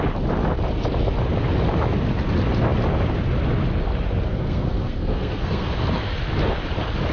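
Strong wind buffeting the microphone in a steady low rumble, with sea waves washing behind it.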